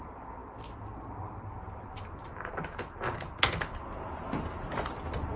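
An Allen key tightening a screw into a chair's seat: irregular small metallic clicks and taps that come thicker after about two seconds, over a steady low hum.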